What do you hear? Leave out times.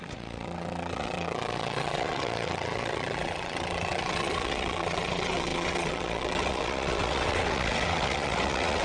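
A motor engine running at a steady, even drone.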